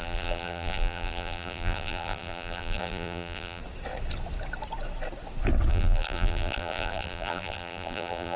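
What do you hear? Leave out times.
Underwater sound through a GoPro's waterproof housing on a coral reef.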